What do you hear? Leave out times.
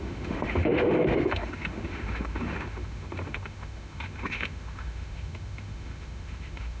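Small clicks and handling noises at a meal table.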